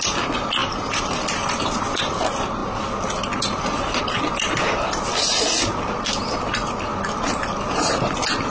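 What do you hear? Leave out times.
Close-up chewing of dumplings: soft biting and wet mouth clicks at an irregular pace over a faint steady hiss.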